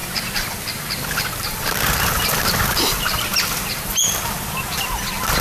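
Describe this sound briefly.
Birds calling and chirping.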